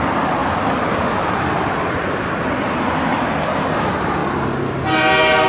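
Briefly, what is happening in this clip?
Canadian Pacific freight train rolling past, its cars and wheels running steadily on the rails.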